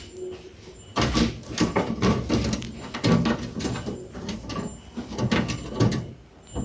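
A ring-necked parakeet scrambling about its wire cage, its feet and beak clattering on the metal mesh in irregular bursts of knocks and rattles from about one and a half seconds in until near the end.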